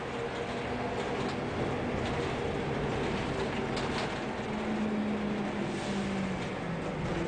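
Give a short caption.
Leyland Lynx single-deck bus's diesel engine under way, heard from inside the bus.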